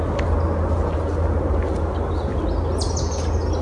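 Woodland ambience under a steady low rumble, with faint footsteps on a dirt trail and a short songbird call about three seconds in.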